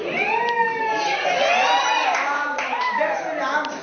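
Excited, high-pitched voices of a small group, with a few sharp hand claps.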